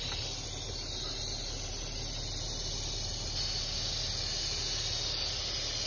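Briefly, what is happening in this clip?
Volvo F12 400 truck's diesel engine idling steadily.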